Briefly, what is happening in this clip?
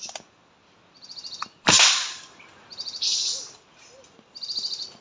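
Small birds chirping in short, high calls throughout.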